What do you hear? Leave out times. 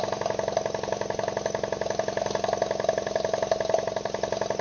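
Double-acting uniflow-type model steam engine running steadily on live steam, a fast, even rhythm of beats from its exhaust and moving parts.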